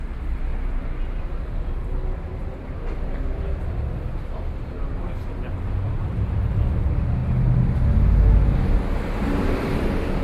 Zhongxiao W. Rd., Taipei - walking in the Street
From Control Yuan to Taipei Station, Binaural recordings, Sony PCM D50 + Soundman OKM II
Taipei City, Taiwan, 31 October 2013, 18:11